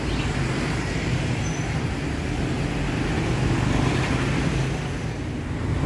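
Steady road traffic noise: the continuous hum of passing vehicles on a city street, with no single event standing out.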